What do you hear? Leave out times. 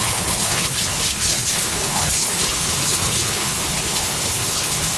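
A jet of water from a garden hose spraying onto an elephant and splashing off its body, a steady hiss and patter.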